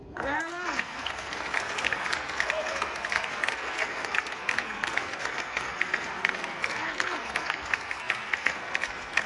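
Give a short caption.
Concert audience applauding.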